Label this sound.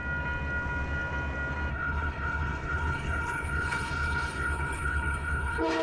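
train horn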